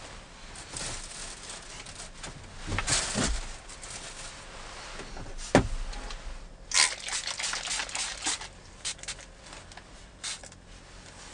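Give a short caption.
A paper tissue being handled and folded on a wooden table.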